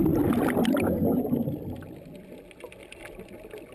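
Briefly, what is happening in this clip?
Scuba diver's exhaled bubbles from a regulator underwater.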